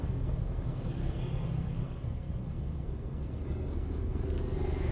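Steady street traffic: motorbike and car engines running past with a continuous low rumble.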